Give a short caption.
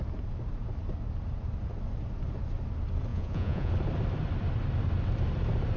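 Inside a highway coach under way: a steady low rumble of engine and road noise.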